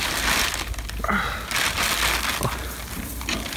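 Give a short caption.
Plastic bag crinkling and rustling in irregular bursts as goats tug and chew at it.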